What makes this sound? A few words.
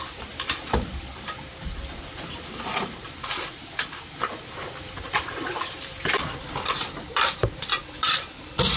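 trowel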